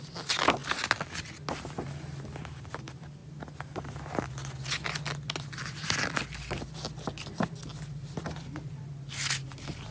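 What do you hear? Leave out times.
Paper pages of a CD booklet being turned and handled: a continuous run of rustling and rubbing, with several louder crinkles as the pages flip.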